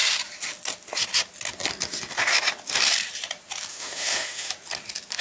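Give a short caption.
Scissors snipping through an accordion-folded stack of paper in short, irregular cuts, faint and close.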